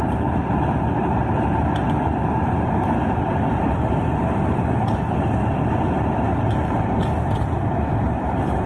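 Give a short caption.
Steady drone of a long-distance coach's engine and tyres on the highway, heard from inside the passenger cabin while cruising.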